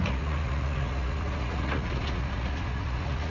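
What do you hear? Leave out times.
Side-loader garbage truck's diesel engine running while its automated arm grabs, lifts and tips a wheelie bin.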